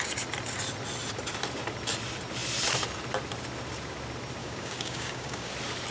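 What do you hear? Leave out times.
Origami paper being folded and creased by hand: irregular crisp crackles and rustles.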